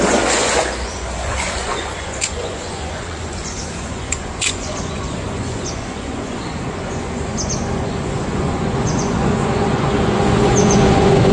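Spinning reel handled by hand: a few sharp clicks, then the reel winding with a steady whir that grows louder toward the end. Small birds chirp faintly in the background.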